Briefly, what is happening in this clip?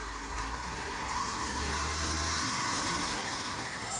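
Iveco side-loader garbage truck's diesel engine running and revving up several times as the truck sets down a bin and drives off and past.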